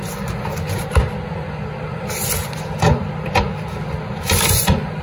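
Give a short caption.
Plastic snowmobile oil reservoir being handled and worked into its mount by hand.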